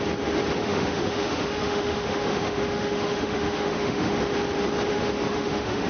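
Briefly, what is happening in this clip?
Motorboat engine running steadily at cruising speed under a constant rush of wind and water.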